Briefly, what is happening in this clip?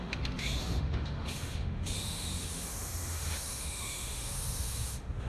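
Aerosol spray paint can hissing: two short bursts.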